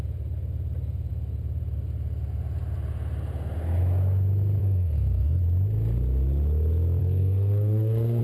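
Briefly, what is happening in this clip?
Supercharged K20/K24 engine of a 2008 Honda Civic Si, heard from the outside of the moving car.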